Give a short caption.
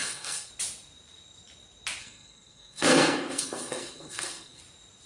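Scattered scuffs and knocks as a person moves about the room.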